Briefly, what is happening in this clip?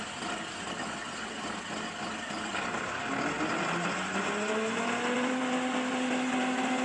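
Trailer-mounted concrete pump's engine running.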